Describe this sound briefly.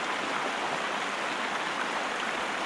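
Whitewater river rushing over rocks: a steady, unbroken roar of fast-flowing water.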